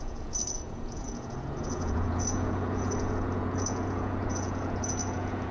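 Short high-pitched insect chirps, about two a second at uneven spacing. About one and a half seconds in, a low steady engine drone comes in underneath and holds.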